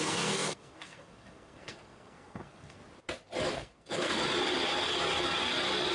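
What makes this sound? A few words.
drill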